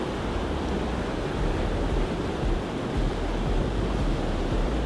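Whitewater rapids rushing steadily: a loud, even noise of churning water.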